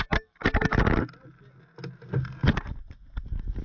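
A quick run of sharp clicks and knocks, about ten a second, then rushing and rubbing noise on the action camera's microphone as it is jostled during fast movement, with scattered knocks after.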